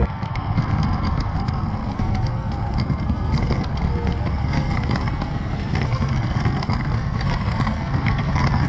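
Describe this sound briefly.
Wind rumbling across the microphone of a camera on a moving road bike.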